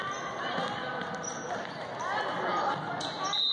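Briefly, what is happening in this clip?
A basketball bouncing on a hardwood gym floor during play, with voices calling out across the hall, all echoing in the large gym.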